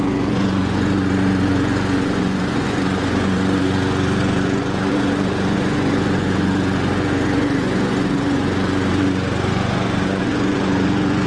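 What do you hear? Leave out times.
Honda HRR216 walk-behind lawn mower's engine running at a steady speed while mowing grass.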